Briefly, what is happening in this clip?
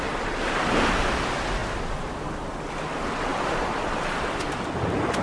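Ocean surf.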